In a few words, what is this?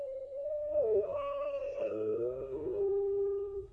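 wolf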